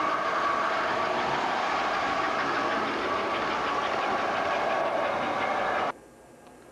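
American Flyer S-gauge model train running on the layout's track, a steady whirring and rattling with a constant whine in it. It cuts off abruptly about five and a half seconds in, leaving only a faint hum.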